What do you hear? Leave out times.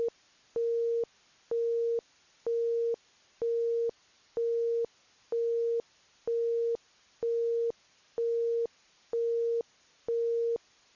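Isochronic tone.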